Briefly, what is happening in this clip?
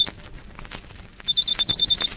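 Telephone ringing on a vinyl record.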